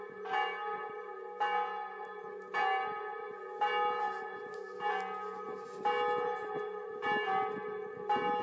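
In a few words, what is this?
church bell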